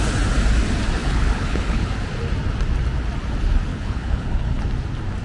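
Traffic on a wet city street: tyre hiss from a passing vehicle that fades over the first couple of seconds, over a steady low rumble of wind on the microphone.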